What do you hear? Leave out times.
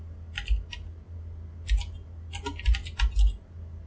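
Typing on a computer keyboard: quick, irregular runs of key clicks broken by short pauses.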